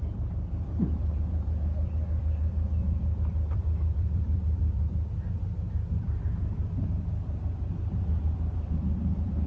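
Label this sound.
engine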